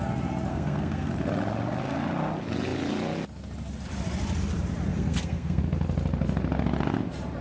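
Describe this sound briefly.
Harley-Davidson V-twin motorcycle engines running.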